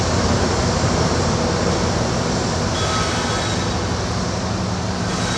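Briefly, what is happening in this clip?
A pair of CN GE ET44AC diesel locomotives running with their V12 engines working as the freight rolls away, the engine sound and rail noise fading gradually.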